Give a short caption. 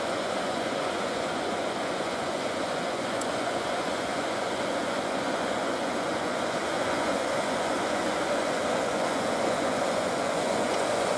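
Steady rush of surf and breaking waves.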